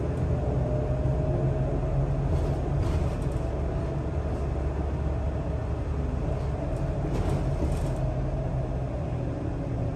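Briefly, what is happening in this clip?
Scania L94UB city bus heard from inside the cabin while driving.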